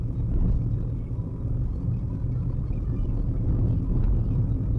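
Steady low rumble of engine and road noise inside a Maruti Suzuki WagonR's cabin while it drives along.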